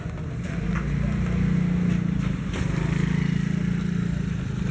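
Diesel locomotive hauling a passenger train as it approaches, its engine a steady low drone that grows louder about a second in.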